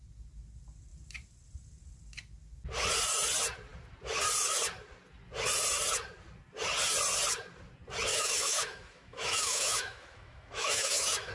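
Seven rasping strokes of a hand tool on a pine or spruce timber beam, evenly spaced a little over a second apart. There is no power-saw motor running.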